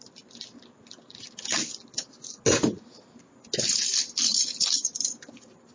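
Plastic packaging on a Pokemon card product being bitten and torn open with the teeth: scattered small clicks, two sharp crunches about one and a half and two and a half seconds in, then about a second of rustling near the middle.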